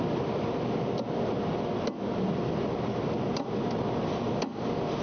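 Steady machine noise with four sharp metallic clicks spread across it, as the pressure arms over a wire feeder's drive rollers are snapped down and clamped.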